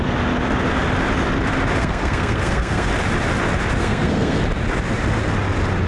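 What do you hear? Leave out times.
Motorcycle engine running under way, its pitch rising and falling several times with the throttle, under a steady rush of wind on the microphone.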